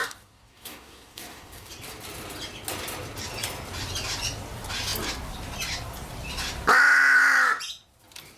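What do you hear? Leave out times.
A caged crow cawing.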